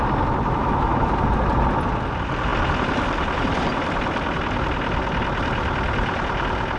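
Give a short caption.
Open-sided safari 4x4 driving along a dirt track: a steady engine drone with road rumble from the tyres.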